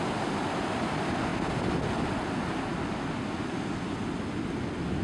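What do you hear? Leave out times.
Heavy storm surf from a hurricane swell breaking on the beach and around a rock jetty: a steady, continuous wash of breaking waves, with wind buffeting the microphone.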